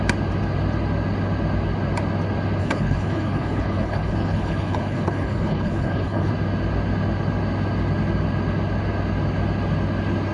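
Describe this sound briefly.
Steady mechanical hum at an even level, with a few sharp clicks scattered through it.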